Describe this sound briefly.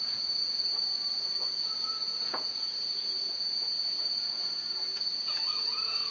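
Steady high-pitched insect trill at dawn, the loudest sound, with a few faint bird calls breaking in.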